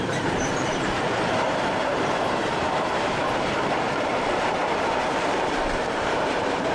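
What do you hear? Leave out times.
A train running past on the rails, its wheels clattering.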